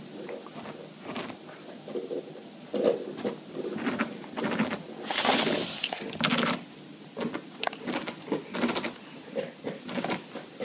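Soft, irregular pattering, rustling and small clicks of a rabbit moving about on carpet and pressing its head into a long-haired dog's fur. A longer, louder rustle about five and a half seconds in.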